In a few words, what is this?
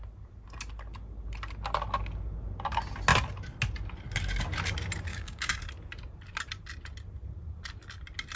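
cardboard box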